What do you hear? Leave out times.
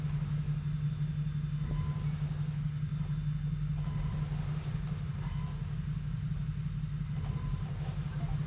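Dump truck's engine running at a steady speed, a low drone, while its raised bed tips out a load of wood chips.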